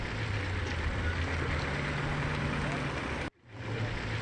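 Outdoor ambience of indistinct background voices over a low steady hum, fading in at the start and dropping out briefly about three seconds in before fading back.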